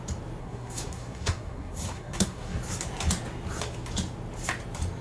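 Pokémon trading cards being flicked one at a time from the front to the back of a pack's stack, each card giving a short crisp snap, irregularly, about two a second.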